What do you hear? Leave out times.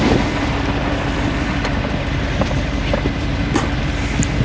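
Truck engine idling steadily, with wind noise on the microphone.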